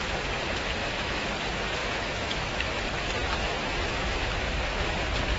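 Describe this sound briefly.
Steady rain falling, with scattered small drip ticks.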